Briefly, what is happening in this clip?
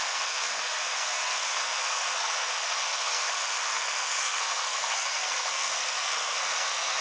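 Turbocharged Farmall diesel tractor engine running hard at full load while pulling a weight-transfer sled.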